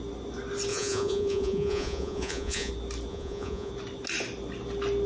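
Close-up eating sounds: scattered short clicks and smacks from chewing and handling food, with one sharper click near the end, over a steady low hum.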